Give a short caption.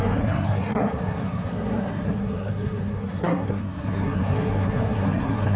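Oven door clacks shut.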